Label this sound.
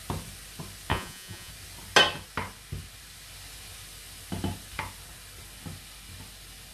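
frying pan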